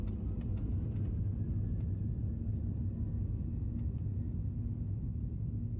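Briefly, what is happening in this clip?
Boeing 737 airliner cabin noise heard from a seat near the front: a steady, loud low rumble of engines and airflow.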